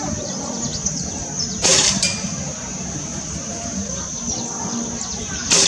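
Two shots from a Cometa New Fenix .177 spring-piston air rifle, about four seconds apart. The first is followed about a third of a second later by a short clink as the pellet knocks down a metal silhouette target. Under them runs a steady high-pitched drone with small chirps.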